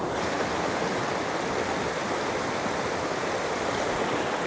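Rushing mountain stream: a steady rush of water tumbling over rocky rapids.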